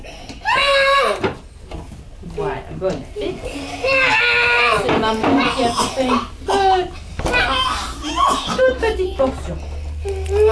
Escalpade school is a place intended for children who have intellectual disability, learning disability and physical deficiency. This school do Bobath NDT re-education (Neuro Developpemental Treatment).
This recording is a lunch time. A child doesn't want to eat. With solicitude, professor invites him to come and eat.
Ottignies-Louvain-la-Neuve, Belgium, 24 March 2016, 12:10